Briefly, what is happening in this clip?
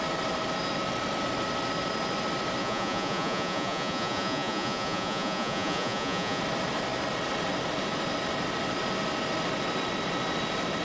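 Helicopter in flight heard from inside the cabin: a loud, steady rush of engine and rotor noise with a constant whine over it.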